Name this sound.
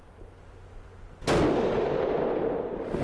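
rifle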